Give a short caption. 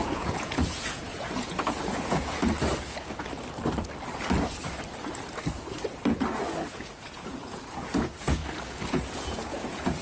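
Kayak paddle strokes.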